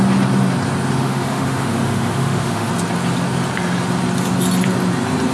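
Steady hum of road traffic, with low engine drones of passing vehicles swelling and fading.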